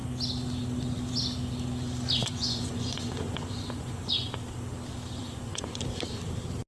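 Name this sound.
bird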